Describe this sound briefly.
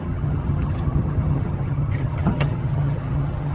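Steady low rumble of distant road traffic, with scattered sharp taps and clicks from an eastern gray squirrel's claws as it comes down the fence onto the wooden deck.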